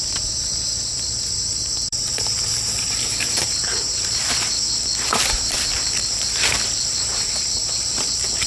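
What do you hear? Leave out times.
Steady, high-pitched chorus of insects, with scattered sharp clicks and light knocks.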